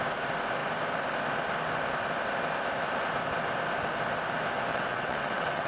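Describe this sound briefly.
Ship's engine-room machinery running steadily: a constant hum and hiss with no separate knocks or strokes.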